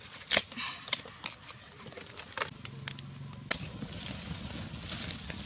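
Wood fire crackling, with irregular sharp pops, the loudest about half a second in and about three and a half seconds in.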